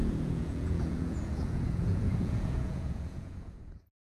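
An engine running steadily at idle, a low even rumble, with wind on the microphone; it fades in the last second.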